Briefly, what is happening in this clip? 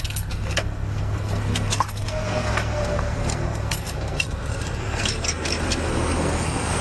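Steel tow chain clinking and rattling as it is handled and hooked.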